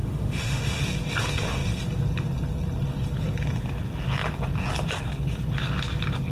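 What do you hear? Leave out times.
Rustling and light clicks of small cosmetic packaging being handled and opened, coming in short patches over a low steady hum.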